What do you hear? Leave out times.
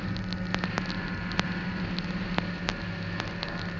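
Snowmobile engine running at a fairly steady pitch, with a dense crackle of clicks over it.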